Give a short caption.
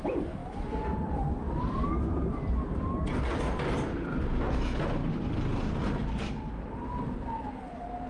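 Electric pallet truck's drive motor whining, its pitch rising and falling as it speeds up and slows while moving a loaded pallet.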